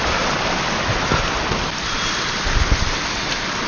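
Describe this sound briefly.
Steady rushing of a rocky mountain stream.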